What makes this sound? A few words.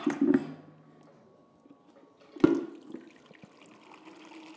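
running water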